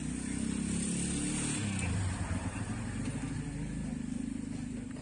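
A motor vehicle engine passing by, loudest between a half and one and a half seconds in, then dropping in pitch and fading.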